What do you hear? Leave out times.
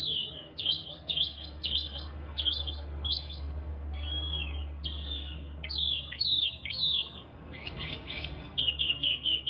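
A male wambi, a small Indonesian songbird, sings loudly in its cage.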